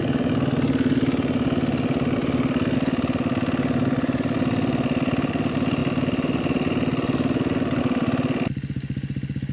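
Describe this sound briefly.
KTM dirt bike's single-cylinder engine running steadily.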